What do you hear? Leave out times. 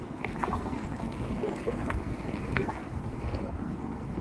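Small waves lapping and splashing at a stony lake shore, a steady wash of water.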